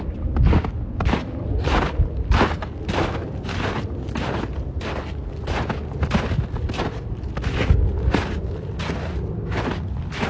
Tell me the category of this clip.
Sound effects > Human sounds and actions